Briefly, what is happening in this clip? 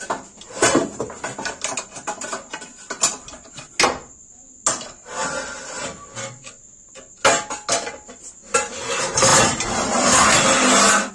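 Metal snake hook knocking, clanking and scraping against stored household things as they are pushed and moved on a concrete floor, a string of irregular knocks.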